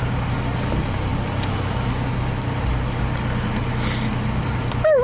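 Steady vehicle engine hum and road noise, heard from inside a car's cabin. Near the end a louder warbling tone cuts in suddenly and keeps wavering about three times a second.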